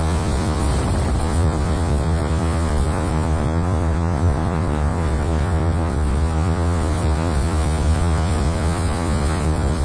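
Wind buffeting the microphone: a steady rushing noise with a low rumble that holds even throughout.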